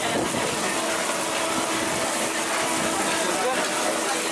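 Burger patties, eggs and ramen noodle buns sizzling on a hot flat-top griddle, a steady crackling hiss, with a steady hum and voices in the background.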